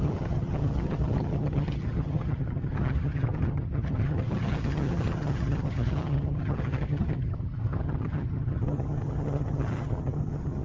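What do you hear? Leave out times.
Wind buffeting the microphone on a moving 2017 Harley-Davidson Street Glide Special, a steady rush over a heavy low rumble from the ride, easing slightly in the later part.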